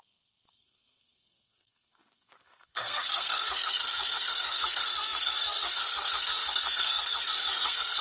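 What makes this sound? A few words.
diesel engine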